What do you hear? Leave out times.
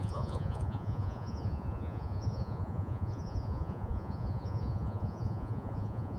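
A bicycle rolling on freeway concrete: a low, steady rumble of tyres and wind on the microphone.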